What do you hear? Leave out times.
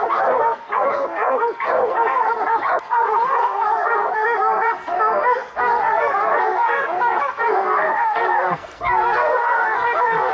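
Pack of bear hounds barking treed at a bear up a tree, many dogs' voices overlapping almost without pause. The continuous baying at the trunk is the sign that the bear is treed and the dogs are holding it.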